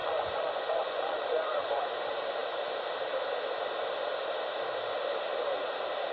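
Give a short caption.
Steady hiss under faint, unintelligible voices, sounding thin and tinny, as if heard through a small speaker.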